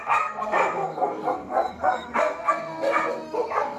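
Puppies barking and yipping in a rapid, unbroken run of short, high barks, about two or three a second.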